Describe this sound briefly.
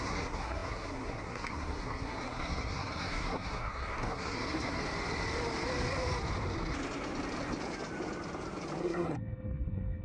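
Homemade electric dirt bike being ridden: a loud, steady rush of wind and tyre-on-gravel noise at the camera, with a faint motor whine that rises and falls with speed.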